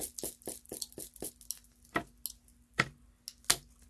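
A deck of tarot cards being hand-shuffled: a quick run of soft card clicks and slaps, about four or five a second, then a few single clicks spaced further apart.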